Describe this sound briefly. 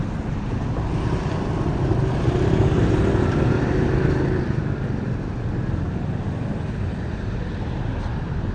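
Street traffic of motorbikes and cars passing, their engines a steady low hum.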